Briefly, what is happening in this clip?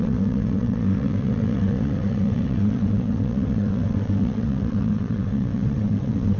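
Combine harvesters at work in a grain field: a steady, loud engine drone with the noise of the threshing machinery.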